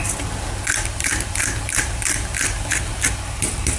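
Seasoning grinder being twisted by hand, about eleven short grinds at roughly three a second, starting about a second in.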